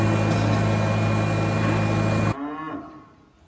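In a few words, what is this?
engine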